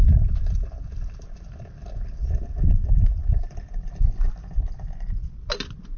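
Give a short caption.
Hot water poured from a black kettle into a small metal teapot, with an uneven low rumble of wind on the microphone.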